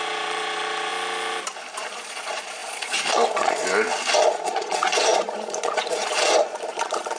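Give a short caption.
Keurig single-cup coffee maker brewing into a mug: its pump runs with a steady hum as hot water pours through.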